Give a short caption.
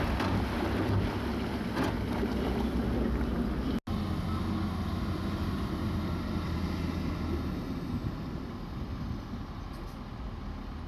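Heavy earthmoving machinery's diesel engine running steadily while rock and soil clatter and crash in a long string of knocks.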